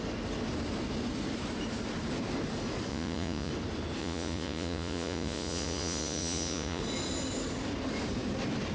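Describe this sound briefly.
Freight train rolling along the track, heard from on board a container well car: steady noise of the wheels on the rails.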